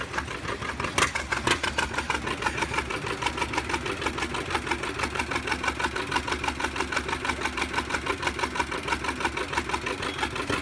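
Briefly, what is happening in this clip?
John Deere 70 tractor's two-cylinder engine running with a rapid, even exhaust beat.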